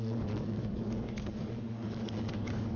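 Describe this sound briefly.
A swarm of Asian hornets (Vespa velutina) buzzing close around the microphone in a steady, deep drone, with frequent sharp tapping as hornets strike and crawl on the camera. The disturbed colony's workers are attacking the equipment.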